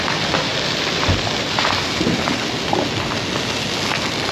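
All-beef hot dogs sizzling on a grill: a steady hiss with scattered small crackles and pops.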